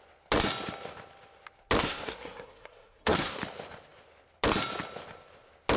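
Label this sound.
rifle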